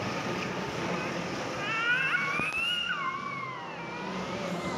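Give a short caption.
Steady din of an indoor bumper-car rink, with a low hum from the running cars.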